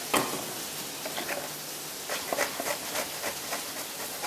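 A faint steady sizzle of food frying on low heat, with a few light taps and knocks of kitchen utensils, several of them close together about two to three seconds in.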